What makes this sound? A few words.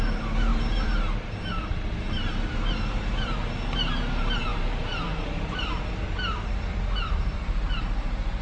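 reversing alarm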